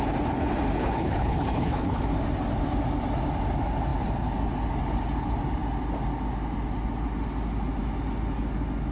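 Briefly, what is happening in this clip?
Train of coaches rolling slowly past at a platform, wheels clicking over rail joints with a low diesel engine running underneath.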